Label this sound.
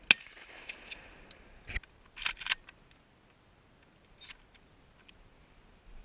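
shotgun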